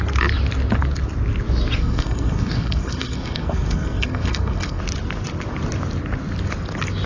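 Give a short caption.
Two cats eating wet cat food from a plate close up: a string of small wet chewing and lapping clicks.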